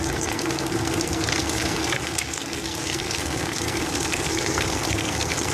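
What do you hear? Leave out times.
Hot oil sizzling and crackling in a pan as squares of seafood tofu shallow-fry, steady throughout, with a steady hum underneath.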